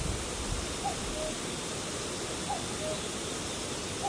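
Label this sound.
cuckoo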